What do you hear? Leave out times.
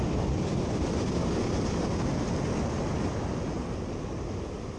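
Sea surf washing over shoreline rocks.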